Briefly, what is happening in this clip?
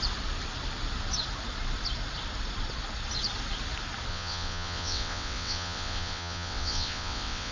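Small birds chirping in short, separate calls, many times over, above a steady low rumble.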